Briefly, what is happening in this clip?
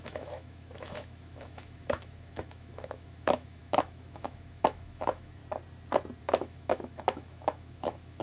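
Long fingernails tapping on a cardboard box of tea bags.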